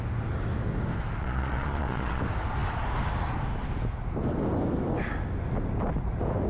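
Wind rushing over the microphone of a moving bicycle, mixed with the steady low rumble of a long double-stack container freight train running alongside; the noise swells briefly about four and a half seconds in.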